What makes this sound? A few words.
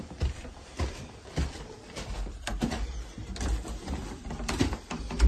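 footsteps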